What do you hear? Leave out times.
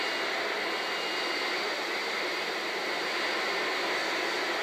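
Steady static hiss with no voice on it, thin and narrow like an open radio channel between transmissions.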